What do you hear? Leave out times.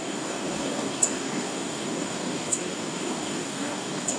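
Steady rush of river water.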